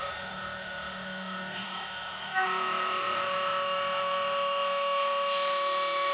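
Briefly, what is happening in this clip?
High-speed 2.2 kW spindle of a homemade CNC mill running with a steady whine while a 6 mm two-flute endmill machines 10 mm aluminium plate.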